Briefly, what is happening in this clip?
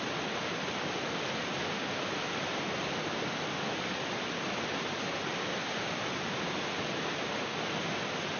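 Waterfall cascading over boulders: a steady, unbroken rush of white water.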